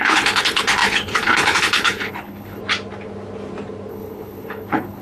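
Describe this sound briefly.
Clockwork spring motor of a toy rigid inflatable boat being wound by its key.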